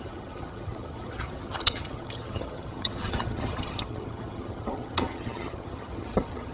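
Scattered light clicks, taps and rustles of handling over a low steady hum, with two sharper knocks, one about one and a half seconds in and one near the end.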